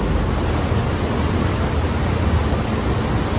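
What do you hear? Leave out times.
River water rushing over small rapids: a steady, even noise with no break.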